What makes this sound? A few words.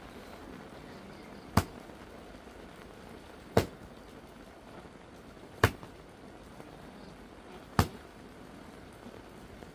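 knock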